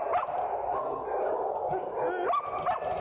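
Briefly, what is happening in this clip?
Many dogs barking and yipping at once in shelter kennels, a loud continuous din of overlapping barks.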